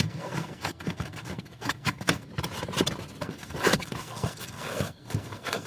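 A foam insulation panel being pulled down by hand from a car's footwell trim: irregular scraping and rustling of foam against plastic, with scattered clicks and knocks.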